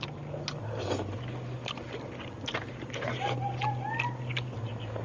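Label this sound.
chewing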